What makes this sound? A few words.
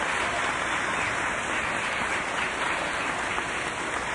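applause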